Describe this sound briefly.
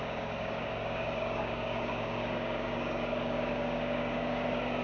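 Washing machine on its spin cycle, a steady mechanical hum throughout.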